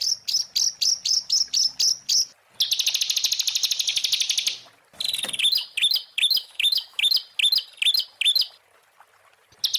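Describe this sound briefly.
Songbird singing harsh, rapid 'tembakan' (shot) phrases.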